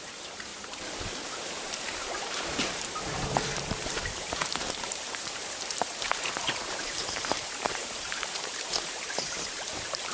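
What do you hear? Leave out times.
Sleet, ice and snow mixed, falling on leaves and the ground as many small ticks over a creek flowing steadily.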